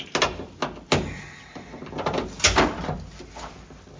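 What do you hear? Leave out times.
Ratchet wrench clicking in short strokes as a seat-belt anchor bolt is run into the car's door pillar.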